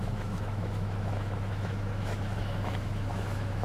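Mazda CX-5 SUV engine running steadily at light throttle as the vehicle crawls slowly up a gravel slope, a low even hum with a few faint crunches from the tyres on gravel.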